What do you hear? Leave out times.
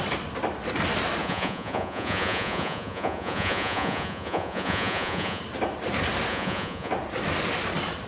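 Bobst SP 1080 E automatic flatbed die-cutter running.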